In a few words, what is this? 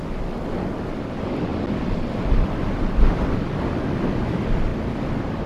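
train horn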